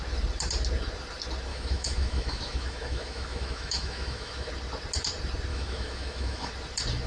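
Computer mouse clicking now and then, single clicks and quick pairs a few seconds apart, as pen-tool anchor points are set, over a faint low hum.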